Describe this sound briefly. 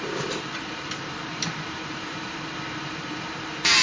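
Pulsed fiber laser (20-watt MOPA) marking aluminium.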